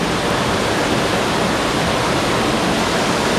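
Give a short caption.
Steady rush of a small forest waterfall spilling into a rocky stream pool, with a few faint knocks.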